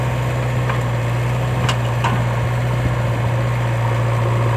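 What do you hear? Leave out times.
JCB 3DX backhoe loader's diesel engine running steadily as the backhoe arm digs and swings loads of soil, with a few faint clicks here and there.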